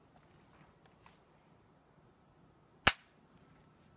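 A single shot from a Chiappa M1-9 9mm carbine about three seconds in: one sharp crack with a short ringing tail.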